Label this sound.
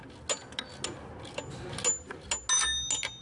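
socket wrench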